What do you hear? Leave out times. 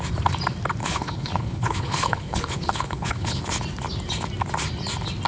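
Newborn puppies suckling at their mother's teats: many small wet smacking clicks at an irregular pace.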